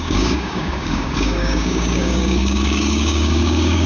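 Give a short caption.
Diesel garbage truck idling while its cart lifter tips a green wheeled cart, with a run of loud bangs as the cart is dumped and knocked against the hopper.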